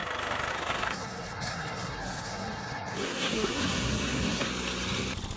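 Small tractor engines running as they work soil-tilling and ploughing implements, in several short clips that change abruptly about every two seconds. Near the end the engine sound turns to a fast, even pulsing.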